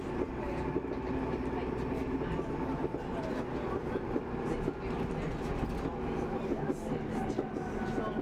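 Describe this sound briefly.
Cabin sound of a Transbus Trident double-decker bus on the move: a steady engine and drivetrain drone with a whine.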